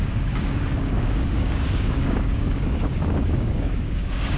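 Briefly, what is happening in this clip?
Mercury outboard engine running at a steady hum as the boat moves under way, with heavy wind buffeting the microphone and water splashing and rushing along the hull and wake in repeated surges.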